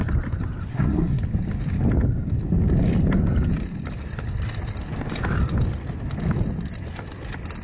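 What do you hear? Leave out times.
Mountain bike riding downhill on a dry dirt singletrack: tyres rumbling over the dirt and the bike rattling, with frequent sharp knocks over bumps, and wind buffeting the microphone.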